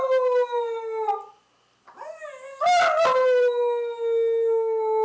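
Border collie–Labrador mix puppy howling twice. The first howl slides down in pitch and fades out after about a second and a half. After a short break, a longer howl wavers at first and then holds one steady note.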